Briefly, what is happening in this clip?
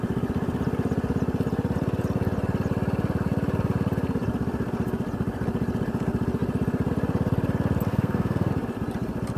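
Motorcycle engine running at low road speed close to the microphone.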